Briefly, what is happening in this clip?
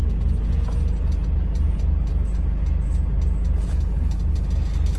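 A vehicle's engine running at low speed, heard from inside the cab as a steady low rumble with a regular pulse while it creeps into a parking spot.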